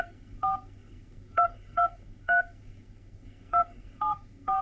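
Touch-tone (DTMF) keypad beeps from a smartphone during a call: eight short two-note beeps in groups of two, three and three, as a nine-digit Social Insurance Number is keyed in.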